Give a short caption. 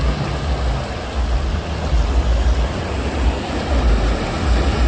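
Four-wheel-drive SUVs (a Maruti Gypsy, a Mitsubishi Pajero Sport and a Mitsubishi Pajero) driving through a fast, shallow river. Their engines rev and fall back over the rushing, splashing water.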